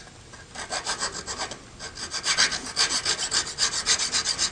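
Hand file rubbed quickly back and forth across the edge of a hard steel vise jaw, about five short strokes a second, starting about a second in with a brief pause. It is filing off a burr that was throwing off the jaw measurement.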